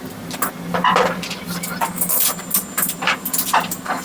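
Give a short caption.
Scattered clicks and clinks of metal parts being handled: a cast chainsaw-converter bracket picked up and fitted against an angle grinder's gear head.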